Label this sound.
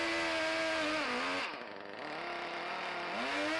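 chainsaw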